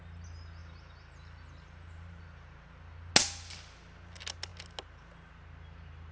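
A single shot from an Air Venturi Avenger .25 caliber regulated PCP air rifle, a sharp crack with a brief tail about three and a half seconds in, followed about a second later by a few light clicks.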